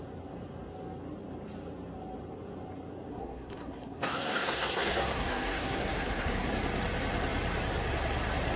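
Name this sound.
car engine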